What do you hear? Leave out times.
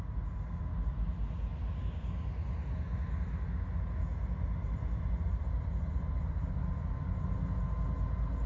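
Pacific National diesel-electric freight locomotives approaching and passing close by, their engine rumble growing steadily louder as they draw level, with the train running on the rails behind them.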